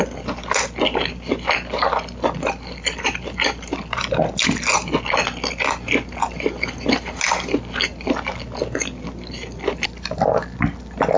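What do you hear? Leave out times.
Close-miked chewing of toasted bread crust: soft crunches and wet mouth clicks.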